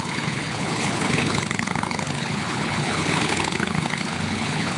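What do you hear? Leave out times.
Motorcycle engine running steadily as the rider circles the walls of a steel-mesh globe-of-death cage.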